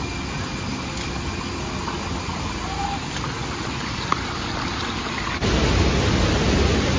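Steady rush of water from a rocky forest stream, with a thin high steady whine over it; about three-quarters through, the sound cuts abruptly to a louder, fuller rush and the whine stops.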